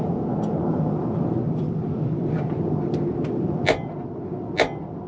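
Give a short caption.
Sharp clicks and clinks, about twenty of them at irregular spacing, from a small camper-van gas hob being handled: its lid lifted and its metal parts moved and set down. A steady low hum runs underneath.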